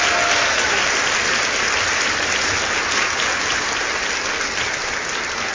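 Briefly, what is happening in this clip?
Crowd applause: many hands clapping in a dense, steady clatter.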